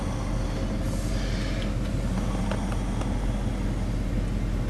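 Steady engine hum and road noise heard from inside the cabin of a moving vehicle.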